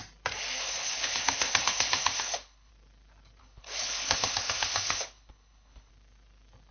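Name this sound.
cordless screwdriver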